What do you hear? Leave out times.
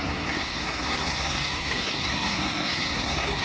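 Homemade table circular saw driven by a stationary engine, running steadily while boards of mahogany are ripped on the blade.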